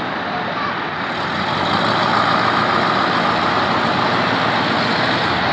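Road traffic noise: a steady rush from approaching vehicles on the street, growing a little louder about one and a half seconds in.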